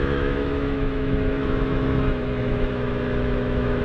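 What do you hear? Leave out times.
Husqvarna Svartpilen 401's single-cylinder engine pulling steadily at speed, with wind rushing over the microphone.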